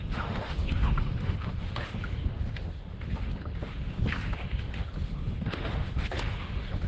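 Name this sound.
kayak paddle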